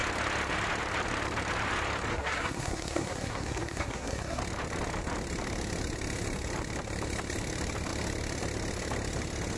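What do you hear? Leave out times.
ATV quad bike engine running steadily while riding along at speed.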